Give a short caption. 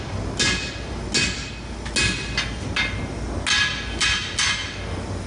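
Hand hammer striking a punch driven into a red-hot 20 mm steel bar on an anvil: about a dozen sharp metallic blows at an uneven pace, each with a short ring.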